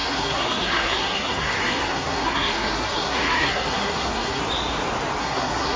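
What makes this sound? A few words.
birds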